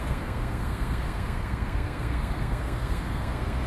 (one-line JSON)
{"title": "Zhongshan N. Rd., Zhongshan Dist., Taipei City - Aircraft flying over", "date": "2012-12-09 13:35:00", "latitude": "25.07", "longitude": "121.52", "altitude": "3", "timezone": "Asia/Taipei"}